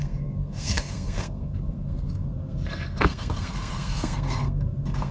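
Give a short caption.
Pages of a thick book being turned and smoothed flat by hand.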